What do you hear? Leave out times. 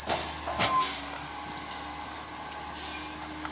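McNeilus rear-loader garbage truck on a Peterbilt 348 CNG chassis running its packer cycle.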